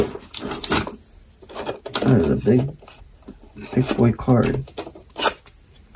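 A man muttering to himself in two short indistinct stretches, with a few short clicks and rustles of handling between them.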